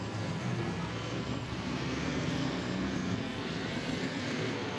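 Steady, loud street traffic noise: a rumble of engines and tyres from vehicles passing close by on a busy city road.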